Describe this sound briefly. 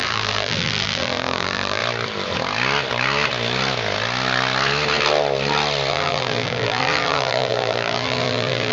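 ATV engine running hard under load as the quad churns through deep mud, its pitch rising and falling again and again.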